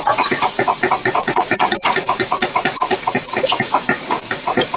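Wire whisk clicking rapidly and evenly against the sides of a stainless steel saucepan as a béchamel sauce is whisked while it thickens.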